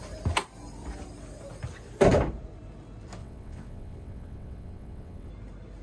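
Wooden companionway steps of a sailing yacht swung open to reach the engine compartment: a light knock under half a second in, then a loud thump about two seconds in.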